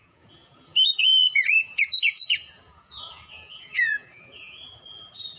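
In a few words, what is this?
magpie-robin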